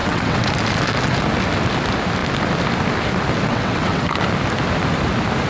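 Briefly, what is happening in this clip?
Steady heavy rain falling.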